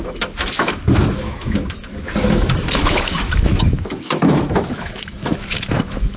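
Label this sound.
boat hull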